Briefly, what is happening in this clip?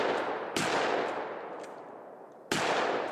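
Fabarm Martial pump-action 12-gauge shotgun firing: loud shots, mostly in quick pairs, each ringing out with a long echo. Between strings come rapid small clacks of shells being loaded into the gun and the pump being worked.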